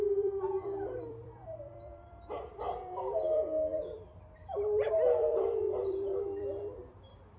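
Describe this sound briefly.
Several canines howling together in overlapping long, wavering howls at different pitches, coming in waves.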